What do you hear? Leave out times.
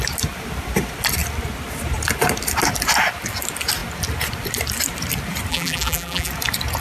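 Boston Terrier puppy eating raw beef and vegetables from a stainless steel bowl: irregular chewing and licking, with many sharp clicks against the metal bowl.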